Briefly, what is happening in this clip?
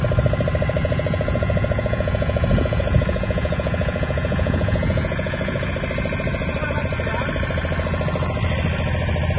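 Motorboat engine running steadily, with wind noise on the microphone.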